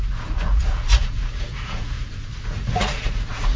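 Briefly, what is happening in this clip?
Cloth rag rubbing and wiping over a motor's bearing housing and pulley to clear away excess grease, in irregular strokes of varying strength, over a steady low hum.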